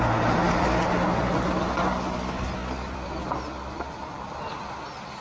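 A motor vehicle passing, its engine hum and road noise loudest at the start and fading away over the next few seconds. Two faint ticks come in the middle, and the sound cuts out just before the end.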